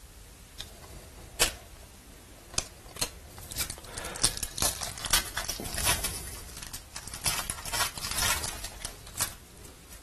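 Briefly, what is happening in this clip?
Foil wrapper of a 2017 Panini Illusions football card pack being torn open and crinkled by hand: a few separate sharp crackles.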